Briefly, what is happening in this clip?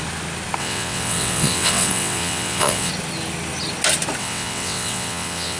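Split logs being fed into the firebox of a 5/8-scale Wood Brothers 22/70 steam traction engine.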